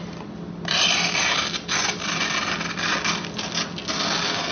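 Sharp M390 knife blade slicing through a sheet of paper, a dry scraping hiss in a few long strokes starting about a second in.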